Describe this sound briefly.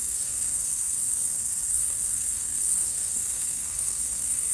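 A woman's long, steady hissed "S", held without a break as a singing breath-support exercise: the ribs are kept out against the outflowing air to train and strengthen the support muscles.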